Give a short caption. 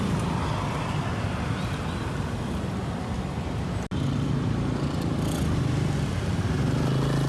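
Road traffic.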